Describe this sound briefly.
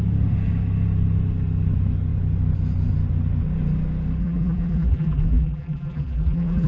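Yamaha motorcycle engine heard from the rider's seat while riding a winding road, its pitch rising and falling with the throttle over steady wind noise.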